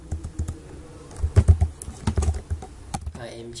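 Typing on a computer keyboard: a run of separate keystrokes, several louder ones in the middle.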